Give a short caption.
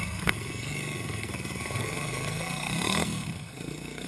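Suzuki LTZ400 quad's single-cylinder four-stroke engine with a Motoworks SR4 slip-on exhaust, revving hard and accelerating up through the gears: each gear is a rising pitch cut off by a shift, several times over. It grows fainter as the quad pulls away.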